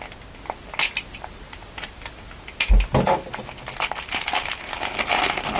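Clear plastic wrapping being cut and torn open by hand: a few sharp clicks and a knock in the first half, then crinkling of the plastic that grows louder toward the end.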